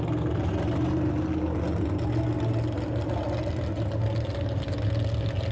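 Engine of a lifted Chevrolet mud truck running steadily at low revs, with a few slight rises and dips in pitch.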